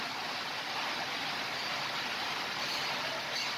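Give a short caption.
Plastic tape extrusion line running steadily: the stretching unit's godet rolls and the tapes moving at speed make an even hiss, with a few faint ticks.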